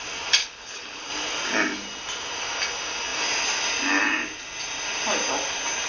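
Cutlery scraping and clinking on a plate as a diner eats, with a few sharp clicks, one about half a second in and one near the end, over a steady hiss.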